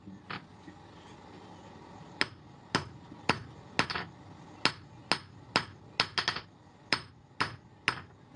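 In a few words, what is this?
hammer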